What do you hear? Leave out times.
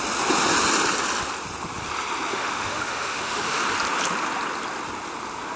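Small waves washing onto a sandy shore.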